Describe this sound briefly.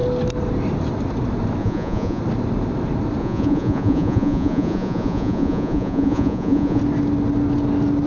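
Steady roar of airflow and engine noise inside the cabin of an Airbus A340-600 on descent, a four-engine Rolls-Royce Trent 500 airliner.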